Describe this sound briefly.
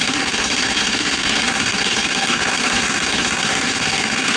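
Hydraulic post driver on a mini excavator's boom hammering rapidly and steadily on a wooden fence post, driving it into wet clay soil.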